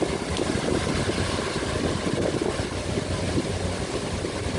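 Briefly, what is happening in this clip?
Rice combine harvester's engine running steadily as a low, even drone.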